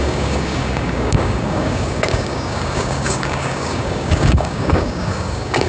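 A person doing burpees on rubber gym flooring: scattered thuds and knocks as hands and feet hit the floor. There is a sharp knock about a second in, and the heaviest thuds come near the end.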